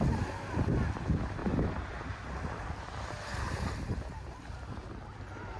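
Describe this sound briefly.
Small waves washing up onto a sandy beach.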